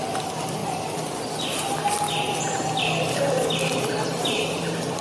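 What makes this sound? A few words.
bird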